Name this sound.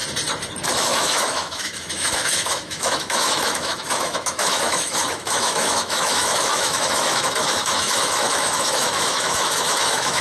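muck spreader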